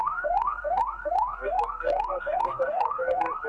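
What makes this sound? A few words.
police siren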